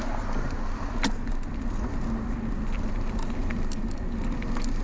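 Steady wind rush on the camera microphone and tyre noise on asphalt as a bicycle rolls downhill at speed, with a faint steady hum and a sharp click about a second in.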